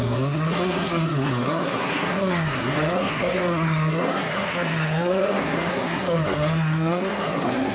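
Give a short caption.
Dodge Challenger doing a standing burnout.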